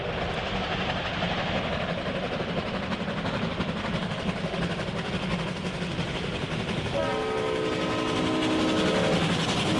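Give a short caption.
Victorian Railways R-class steam locomotives hauling a passenger train at speed: a steady loud rush of running and rail noise.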